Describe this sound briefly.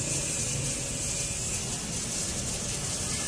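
Hand work with an Allen key on the stator bolts of a Honda Vario scooter engine: light metal clicks and scraping.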